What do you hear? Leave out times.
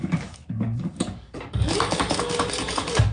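A few soft clicks as a fabric strap is set under the presser foot.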